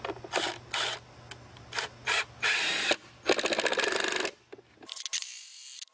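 Cordless drill-driver driving a thin screw through a reclaimed wooden board. The motor runs in several short pulses, then in two longer runs as the screw goes in.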